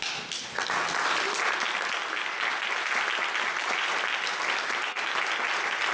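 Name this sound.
applause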